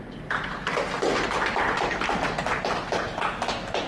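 Scattered hand claps from a small group, uneven, several a second, starting about half a second in.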